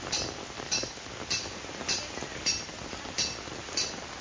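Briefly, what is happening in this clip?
Heavy monsoon rain hissing steadily on an umbrella.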